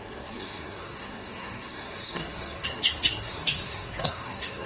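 Insects droning steadily in one high tone, with a few short falling squeaks and a cluster of sharp ticks over it about two and a half to three and a half seconds in.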